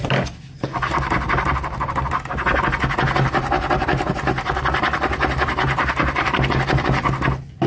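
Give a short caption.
Transfer tape being slowly peeled away from the backing of glitter vinyl.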